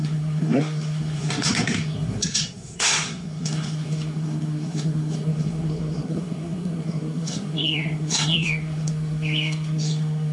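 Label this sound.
sheet metal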